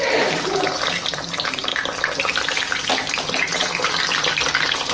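Frozen potato fries sizzling in hot oil just after being dropped into the pan, a steady dense crackling and bubbling of deep-frying.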